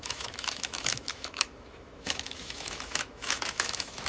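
A pen writing by hand on a photo print: a quick, irregular run of small clicks and scratchy strokes, with short pauses in between.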